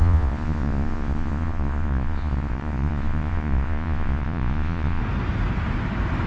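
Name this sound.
traffic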